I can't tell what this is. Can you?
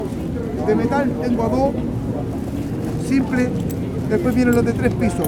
Speech > Conversation / Crowd
Vendedor de grinder smoking
Vocal sound of a street vendor on a bus offering smoking grinders and in conversation with customers.
South, Chile, America, recording, field, Valparaiso, vendor